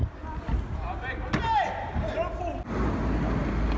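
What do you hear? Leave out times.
Wind rumbling on the microphone.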